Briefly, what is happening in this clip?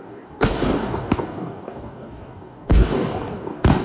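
Aerial firework shells bursting overhead.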